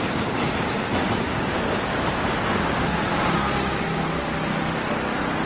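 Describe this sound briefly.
Freight train of BTPN tank wagons rolling past, a steady rumble with the clickety-clack of wheels over rail joints.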